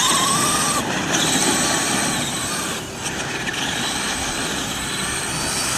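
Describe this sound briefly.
Radio-controlled Traxxas monster truck driving on a dirt track: a high motor whine and the noise of its tyres on gravel swell and fade several times as it speeds past close by and moves away again.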